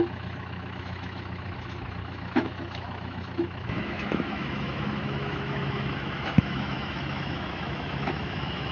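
Kubota tractor's diesel engine running steadily, growing louder about three and a half seconds in, with a few sharp knocks over it.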